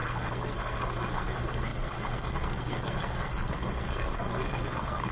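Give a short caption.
Steady background hiss with a faint low hum, the room and microphone noise of the recording.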